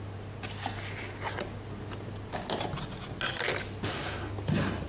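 Small handling sounds: a metal spoon scraping and clinking in a ceramic mug of yogurt, then hands pressing a plastic lid down onto a yogurt tub. There is a scatter of sharp clicks and short scrapes, the loudest a little past three seconds in.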